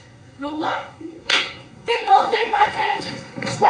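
Staged fight: a sharp slap-like smack of a stage-combat hit about one and a half seconds in, and another sharp hit near the end, with short grunts and cries from the performers around them.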